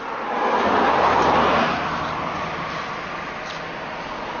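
A motor vehicle passing by on the road, its engine and tyre noise swelling to a peak about a second in and then fading away.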